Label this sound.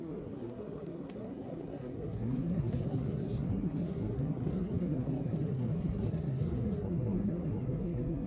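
airliner cabin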